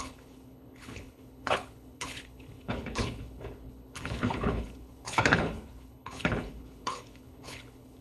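Plastic spatula scraping the bottom of a stir-fry pan and tossing chopped cabbage, green beans and carrots, in irregular strokes every half second or so, loudest near the middle, over a faint steady hum.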